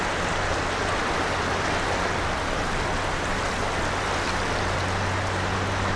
Piyale Paşa, Larnaka, Cyprus - Larnaca Beach Morning
Was recorded by Tascam iM2 with Iphone 4s in the morning by the sea.
25 February, ~12:00